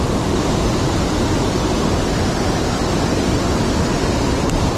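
Steady rush of water pouring over a dam spillway, an even, constant roar of falling and flowing water.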